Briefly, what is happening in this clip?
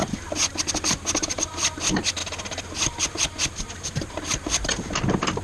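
Sped-up scraping and wiping on a wooden moulding plane with a steel card scraper and a rag: a fast, irregular run of short scrapes and clicks, over a faint steady hum.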